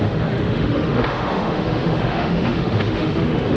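A loud, steady rumbling roar on an amateur street-level videotape's soundtrack as the hijacked airliner strikes the tower and the fireball erupts, with onlookers' voices crying out faintly.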